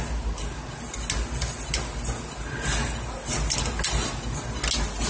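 A few scattered clicks from the number wheels of a three-wheel combination lock on a metal lockbox as they are turned by finger, with a feeler strip pressed in beside them to find each wheel's flat spot.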